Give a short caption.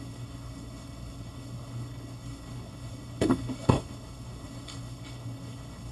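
Scattered sharp clicks and knocks from a plastic GoPro dive housing and its tether cable being handled on a wooden table, over a steady low hum.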